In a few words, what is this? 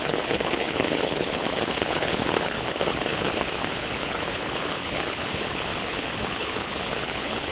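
rain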